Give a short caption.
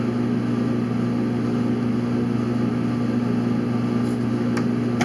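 Steady low room hum, with a handful of sharp clicks and taps from the chess game (pieces set down or the clock pressed) scattered through it.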